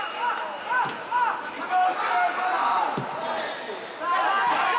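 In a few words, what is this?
whistle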